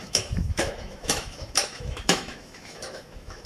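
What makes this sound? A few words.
clicks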